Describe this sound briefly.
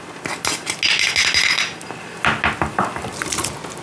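Scattered clinks and taps of a small glass bowl and spoon against a stainless-steel pot as seasonings are tipped in.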